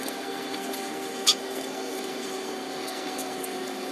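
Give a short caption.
Water spraying from a garden hose onto a car during a hand wash.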